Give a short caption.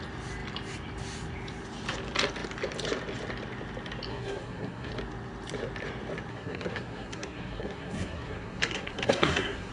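Close-up eating sounds of a person chewing and biting pizza.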